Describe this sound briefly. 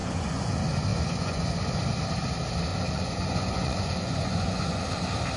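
Gleaner R62 combine harvesting soybeans, its engine and threshing machinery running steadily with a deep hum and a faint steady whine.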